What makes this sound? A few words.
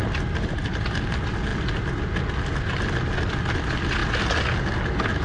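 wind noise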